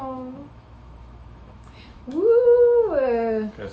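Two drawn-out pitched vocal calls. A short falling one comes at the start, and a longer, louder one comes about two and a half seconds in; it rises, holds its pitch and then slides down.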